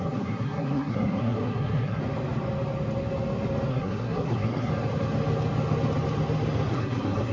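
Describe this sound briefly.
KC Bruiser 1250 roller mill, driven by a JCB Fastrac tractor, running steadily as it rolls barley and wheat. The sound is a loud, even machine noise with a constant whine over a low rumble.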